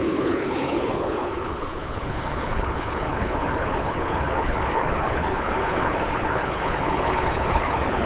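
Jet engines of an Airbus CC-150 Polaris (A310): a fading take-off roar gives way to the steady rumble and whine of the aircraft on final approach, growing slightly louder. A faint high chirping repeats about three times a second from about one and a half seconds in.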